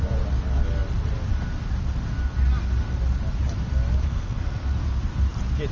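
Wind buffeting the microphone in a steady low rumble, with faint voices of people on the field.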